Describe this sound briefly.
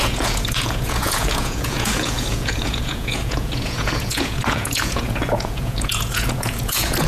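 Close-miked chewing and biting into fried chicken wings: irregular crunches and mouth sounds from two people eating, over a steady low hum.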